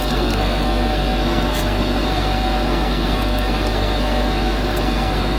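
Steady machine hum with a faint held tone, and a faint click about one and a half seconds in.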